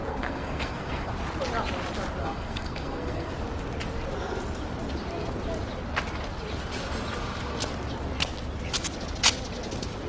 Osaka Tennōji district, entrance to Shitennoji Temple - entrance to Shitennoji Temple
visitors passing, steps, conversations, bell in the distance